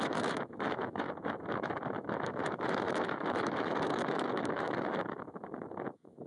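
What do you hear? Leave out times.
Wind buffeting the microphone outdoors.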